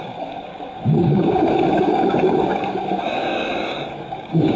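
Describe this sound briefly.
Scuba diver breathing through a regulator underwater: a short hiss on each inhale.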